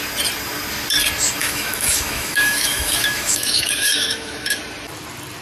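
Metal spoon stirring broth in a pot, clinking sharply against the pot a few times.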